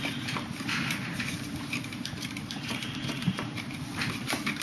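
Metal fork stirring oil in a small plastic cup, with irregular light clicks and taps as the tines strike the cup's sides and bottom, a few sharper taps near the end.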